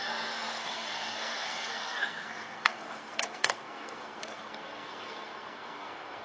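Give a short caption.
Electric heat gun blowing steadily with a high whine, warming the freshly applied headlight protection film.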